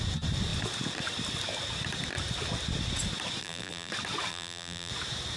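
Water trickling and splashing around macaques wading in a shallow stream, with a few sharp splashes in the first four seconds or so.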